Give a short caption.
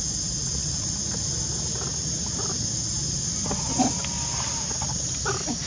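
Steady, high-pitched insect buzzing.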